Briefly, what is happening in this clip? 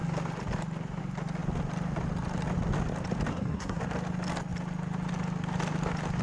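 Motor scooter's small engine running while being ridden.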